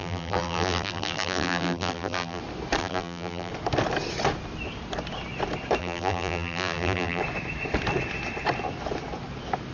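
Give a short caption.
Scattered clicks and knocks from a handheld camera being moved about.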